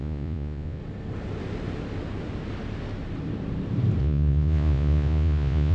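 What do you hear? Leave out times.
A harbour ferry's diesel engines running at low power.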